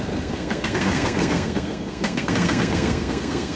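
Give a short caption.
Freight cars of a long freight train rolling past close by, their steel wheels rumbling and clacking over the rails.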